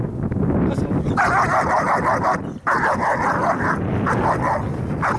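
German Shepherd barking in rapid, run-together strings while lunging on its leash at a decoy, loudest from about one and a half seconds in, with a short break near the middle.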